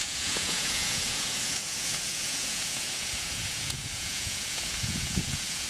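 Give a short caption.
Fish fillets frying in oil on a flat iron griddle over a wood fire.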